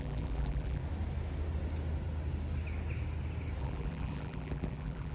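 Outdoor town-square ambience: a steady low rumble under a general hiss, with a couple of faint short chirps about two and a half and four seconds in.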